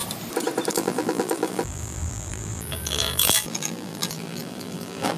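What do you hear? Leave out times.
Small steel bicycle parts clinking and clicking as they are handled and fitted: headset bearing cups and the handlebar clamp being put together.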